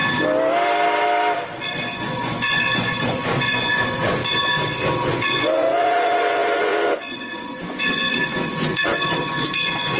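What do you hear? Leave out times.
Baldwin 2-8-0 steam locomotive No. 40 approaching and passing, its exhaust and running gear rumbling and growing louder.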